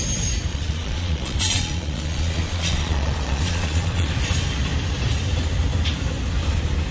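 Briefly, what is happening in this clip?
Double-stack intermodal container cars of a freight train rolling past with a steady heavy rumble of wheels on rail.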